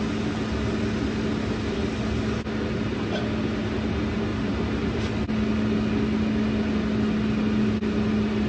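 Steady hum of a powered-up CNC vertical mill standing idle between operations, with one constant low tone, and a few faint clicks as aluminium wheel parts are handled.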